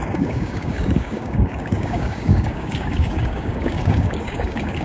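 Hooked brown trout splashing and thrashing at the surface of a creek as it is reeled in, over steady flowing water, with wind rumbling on the microphone.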